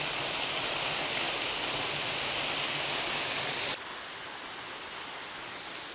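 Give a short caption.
Waterfall heard from behind its falling curtain of water: a loud, steady rush of water pouring and splashing onto rock.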